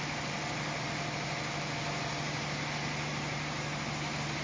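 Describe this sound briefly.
Band sawmill running and sawing through a suar (rain tree) log: a steady machine hum under a constant hiss of the blade in the wood.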